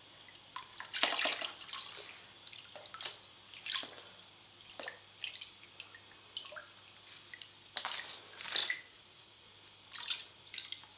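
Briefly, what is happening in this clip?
A young mink paddling and splashing in shallow water in a plastic paddling pool as it is filled from a garden hose.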